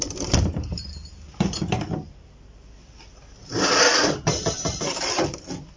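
Metal clutch parts handled on a tabletop: a few knocks and clunks as the clutch disc and transmission input shaft are put down, then a scrape lasting under a second, about halfway through, as the clutch pressure plate is slid across the table, followed by lighter knocks.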